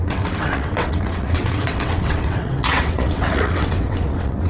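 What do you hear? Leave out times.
Paper straw wrapper rustling and tearing as a drinking straw is unwrapped and pushed into a plastic fountain-drink lid: a handful of short, sharp rustles and clicks.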